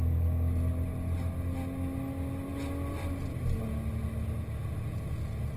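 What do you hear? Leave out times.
Porsche 997.1 GT3's 3.6-litre flat-six, heard inside the cabin through a GMG World Challenge exhaust with headers and sport cats, pulling under steady acceleration with its pitch slowly climbing.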